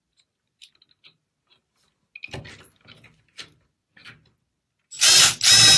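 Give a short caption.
Cordless drill driving a wall outlet's mounting screw into the electrical box in short bursts. A few faint clicks come first.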